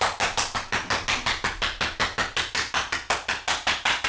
Sound effects > Human sounds and actions
Applause walking around room 4
Applaud, Applause, AV2, clapping, Rode, solo, XY